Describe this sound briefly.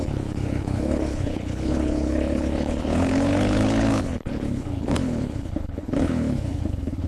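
Yamaha Raptor 700R sport ATV's single-cylinder four-stroke engine running hard under way, its pitch rising and falling over and over as the throttle is worked and gears change.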